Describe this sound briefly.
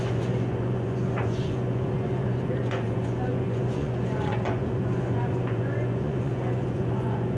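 Classroom room tone: a steady low hum with faint voices murmuring in the background and a few soft knocks.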